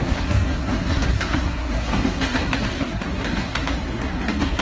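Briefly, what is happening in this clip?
A train rolling steadily past, a continuous rumble with the wheels clicking over the rail joints.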